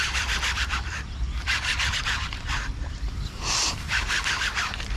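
Fishing reel with a fish hooked on the line, giving out a rapid rasping click in several short bursts with gaps between them.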